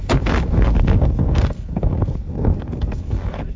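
Irregular scraping and knocking of a small hand tool digging into wet mud, over a strong low rumble.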